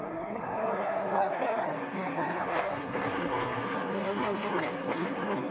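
Jet fighter flying past, a steady rush of engine noise that swells about half a second in.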